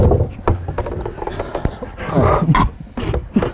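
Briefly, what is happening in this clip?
Several young men stifling laughter behind their hands: muffled snorts, breaths and giggles.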